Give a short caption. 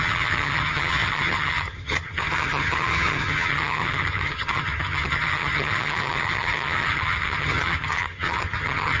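Alpine snowboard carving on snow: a steady rushing hiss of the edge cutting and spraying snow, with low wind rumble on a board-mounted action camera's microphone.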